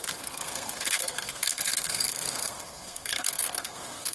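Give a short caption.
Ratcheting wrench clicking in quick runs as it turns the nut on a bearing press tool, drawing a new wheel bearing into its carrier.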